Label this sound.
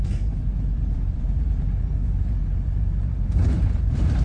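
bus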